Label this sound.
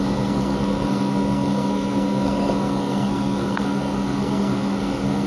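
hum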